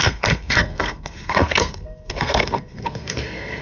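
A deck of tarot cards being shuffled by hand: quick, irregular clicks and slaps of card on card, dense for about two seconds, then sparser with short pauses.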